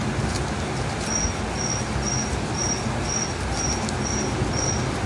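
Eight short high-pitched chirps about half a second apart, starting about half a second in, over steady background noise. A few faint clicks come from a winter white hamster nibbling a leafy green.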